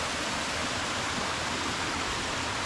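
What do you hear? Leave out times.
A small waterfall cascading over rocks into a stream, giving a steady rush of falling water.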